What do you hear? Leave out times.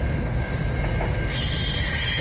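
Aurizon freight train wagons rolling past: a steady heavy rumble with sharp clicks of wheels over the rails.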